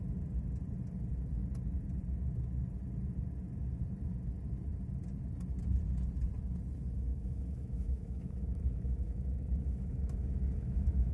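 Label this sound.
car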